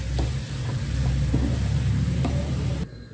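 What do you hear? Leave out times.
Chopped banana flower being stirred through a hot pan of frying masala with a spatula: a low sizzle and soft scrapes of the spatula over a steady low hum.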